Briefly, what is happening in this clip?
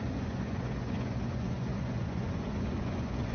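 A 1903 Cadillac's single-cylinder engine running steadily as the car drives along, with road noise around it.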